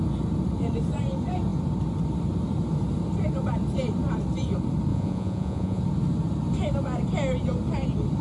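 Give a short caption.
A steady low rumble throughout.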